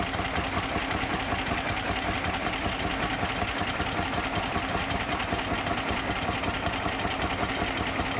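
Lanz Bulldog tractor's single-cylinder two-stroke hot-bulb engine running with a steady, rapid beat while the tractor pulls a sledge.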